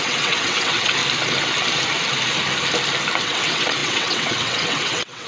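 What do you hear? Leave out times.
Prawns deep-frying in hot oil: a steady sizzling hiss with scattered small pops.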